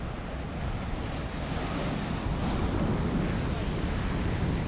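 Sea surf washing and breaking on the rocks below a seawall, mixed with wind buffeting the microphone; the rush swells a little about one and a half seconds in.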